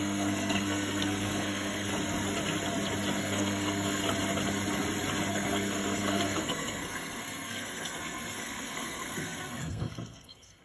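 Indesit IWC71352 front-loading washing machine in its wash phase: the motor hums while the drum turns wet towels through water, which swishes and sloshes. About nine and a half seconds in, the drum stops and the sound fades to quiet.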